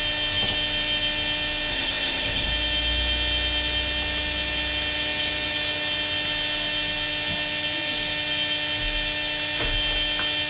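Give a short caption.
Steady electrical mains hum with a stack of overtones, broken by a few faint short clicks.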